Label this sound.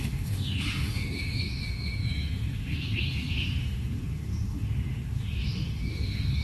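bird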